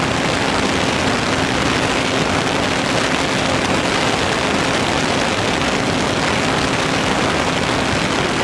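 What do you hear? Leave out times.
Loud, steady rush of airflow over the onboard camera's microphone on a flying Easy Glider Pro RC motor glider, with a faint steady hum underneath.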